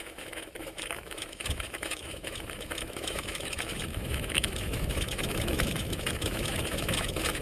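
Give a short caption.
Mountain bike riding down a loose, rocky stone track: tyres crunching over gravel and stones, with the bike rattling and knocking over the bumps.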